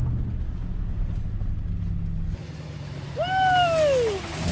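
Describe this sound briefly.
Ram 1500's Hemi V8 revving hard and easing off again and again as the pickup is driven around a field, the engine note rising and falling over and over. There are several sudden cuts between passes.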